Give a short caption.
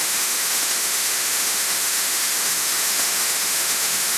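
Soft rain falling steadily: an even, unbroken hiss of many fine drops, with no thunder.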